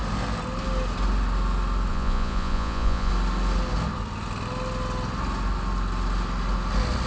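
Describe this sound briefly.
Engine of a homemade backhoe excavator running steadily while the hydraulic boom and bucket dig.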